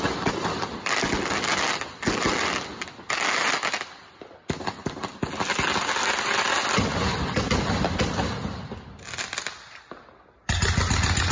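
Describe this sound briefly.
Fireworks going off: aerial shells bursting and crackling in quick runs of bangs and rapid crackle, broken by a few short pauses.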